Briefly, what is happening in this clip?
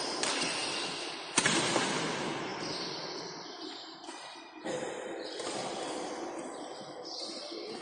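Badminton rally.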